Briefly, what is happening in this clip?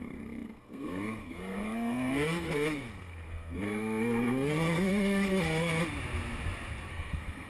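KTM 125 EXC two-stroke enduro bike being ridden, its engine revving up and dropping back in four throttle surges as it climbs through the revs and falls off between them.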